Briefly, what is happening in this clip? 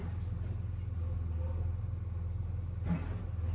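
JCB 3DX backhoe loader's diesel engine running steadily under load while its hydraulic rock breaker works a reinforced-concrete building, with scattered sharp cracks of breaking concrete and falling debris.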